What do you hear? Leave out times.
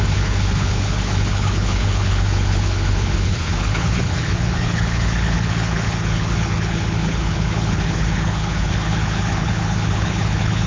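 Road train's engine heard from inside the cab, running steadily at low speed.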